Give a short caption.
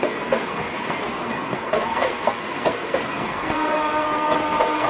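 Broad-gauge CRRC passenger coaches of an express train running past at speed: a steady rush with the wheels clicking over rail joints in quick groups, the clickety-clack of bogies passing one after another.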